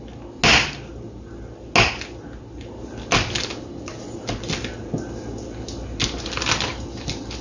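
A block of Asiago cheese being sliced: four sharp knocks of the blade going through onto the board, about a second and a third apart, then softer taps and a brief rustle.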